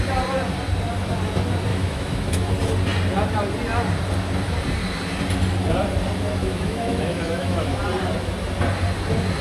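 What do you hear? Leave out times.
Moulding work in a sand-casting foundry: occasional light metallic clinks and taps as a metal tool and an iron moulding flask are handled, over a steady machine hum and voices.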